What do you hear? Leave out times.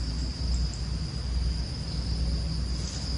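Insects chirring in a steady, unbroken high-pitched drone, with a low rumble underneath.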